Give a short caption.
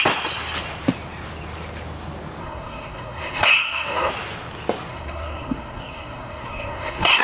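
Metal baseball bat hitting balls off a batting tee.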